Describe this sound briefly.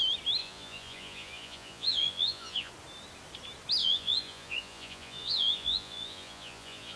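White-browed scrub robin singing.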